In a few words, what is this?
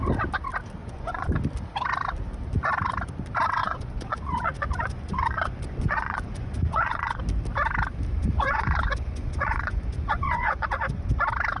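turkey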